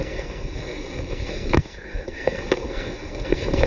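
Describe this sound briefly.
Wind buffeting the microphone of a body-worn action camera, a steady low rumble with the sea washing below, broken by several sharp knocks and clicks from handling the camera and gear.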